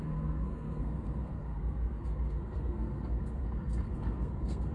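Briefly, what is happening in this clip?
Airliner cabin noise while taxiing: the jet engines run at low thrust under a steady low rumble.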